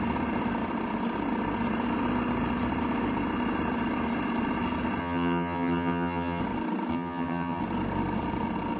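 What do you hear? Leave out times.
Radio-controlled model boat's motor running steadily at a constant speed, heard from on board the boat, with a steady low hum and a high whine.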